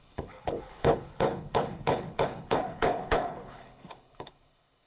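A hammer striking a hand-forged steel hook to drive its point into a wooden board: a run of about ten sharp blows, roughly three a second, that grow harder at first, then two light taps near the end.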